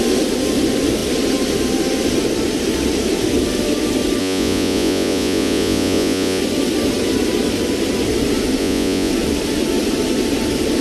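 Steady rushing of flowing river water over rocks, an even, unbroken noise.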